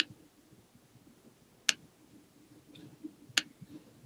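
Three faint, sharp clicks, evenly spaced a little under two seconds apart, over near silence.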